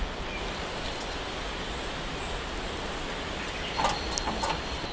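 Steady rushing of a forest stream. About four seconds in, a short cluster of sharp clicks and a thin high note from a small bird.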